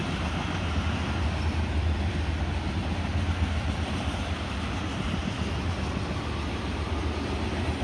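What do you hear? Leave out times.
Freight train's railcars, here tank cars, rolling past close by: steel wheels on the rails make a steady, loud noise.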